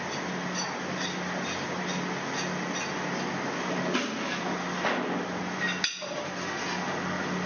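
A knife scraping and striking a fish on a wooden chopping board as it is scaled and cut: repeated short, sharp knocks and scrapes over a steady background hum.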